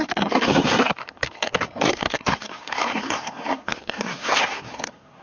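Handling noise from a phone being moved and covered: irregular rustling, crackling and scraping against the microphone, which stops suddenly about five seconds in, leaving a faint steady hiss.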